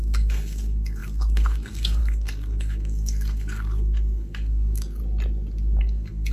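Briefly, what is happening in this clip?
Close-miked chewing of a mouthful of biryani rice and potato-cauliflower curry eaten by hand, steady and rhythmic, with many small wet mouth clicks.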